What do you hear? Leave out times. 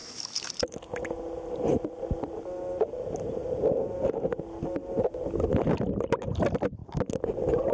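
A camera going from the water's surface down under water.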